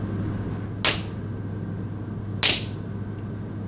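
Two sharp slaps to the face, about a second and a half apart, over a faint steady room hum.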